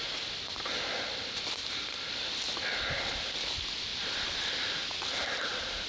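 Rustling and footsteps through leafy forest undergrowth while walking, with a few faint snaps and soft thumps and the walker's breathing close to the microphone.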